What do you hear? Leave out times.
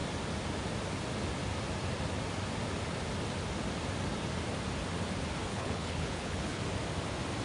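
Large mountain waterfall: a steady, unbroken rush of falling water.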